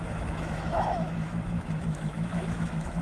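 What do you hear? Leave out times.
Jet ski engine running at a steady, even pitch as the watercraft cruises across the water, over a low rumble of wind and water noise.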